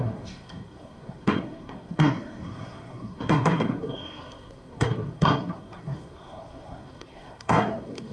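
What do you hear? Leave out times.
Irregular metallic clacks and taps, about a dozen, as a folding metal rule and a metal part knock against the perforated metal mailbox panel while holes are measured.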